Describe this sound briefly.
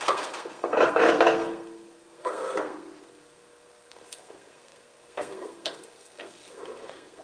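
Sheet steel handled in a manual box-and-pan sheet-metal brake.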